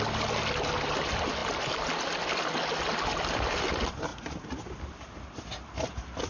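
River water rushing steadily as a full, even hiss. About three and a half seconds in it cuts off suddenly with a sharp click, leaving a quieter background with scattered light clicks and knocks.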